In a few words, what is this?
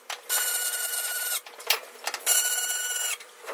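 welding arc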